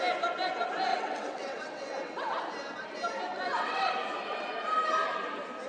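Several voices shouting and calling out at once, overlapping into a steady chatter that echoes in a large hall during a boxing bout.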